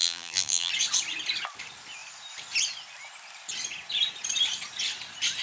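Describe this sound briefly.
A flock of budgerigars chattering and chirping: dense high chirps come in loud bouts, with quieter stretches between.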